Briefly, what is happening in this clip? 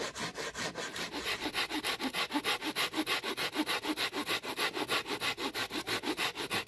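Hand saw cutting through a wooden branch for firewood: a few short bouts of back-and-forth strokes with pauses between them.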